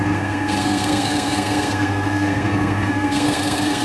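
Scheppach DP Vario 18 drill press running with a steady motor hum and whine while its bit bores into a wooden board, the hiss of the cut coming in twice as the bit is plunged.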